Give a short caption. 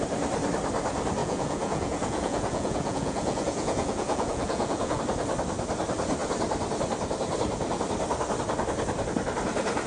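A passenger train running, heard from an open carriage window: steady wheel-on-rail noise from the coaches mixed with the working of the two BR Standard Class 9F 2-10-0 steam locomotives at its head.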